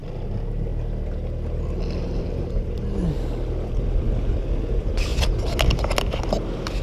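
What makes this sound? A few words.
boat motor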